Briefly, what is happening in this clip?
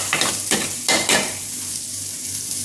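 Metal ladle scraping and knocking against a metal kadai as chopped ingredients are stirred in hot oil, over a steady sizzle.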